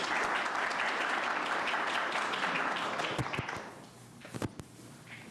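Audience applauding for about four seconds, then dying away, with a few light knocks near the end.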